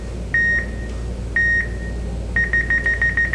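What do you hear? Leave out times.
Computer beeps from motion-capture calibration software, all on one steady high tone.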